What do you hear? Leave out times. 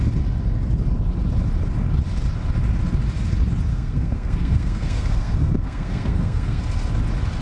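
Airbus H125 helicopter running on the ground with its rotors turning: a steady low rumble with a thin, steady turbine whine above it, heavily buffeted by wind on the microphone.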